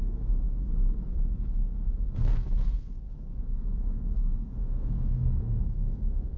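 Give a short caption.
Low, steady rumble of a car driving: road and engine noise.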